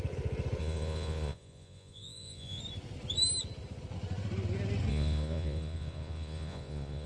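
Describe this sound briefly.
A small engine running steadily nearby.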